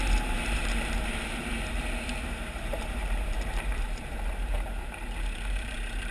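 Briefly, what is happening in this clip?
Land Rover Discovery TD5's five-cylinder turbodiesel running as the vehicle rolls slowly on a loose gravel lane, with tyre noise on the gravel and wind rumble on a wheel-mounted microphone.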